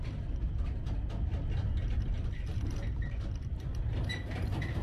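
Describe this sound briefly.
Semi truck running down the road: a steady low drone of engine and road noise, with frequent clicks and rattles throughout.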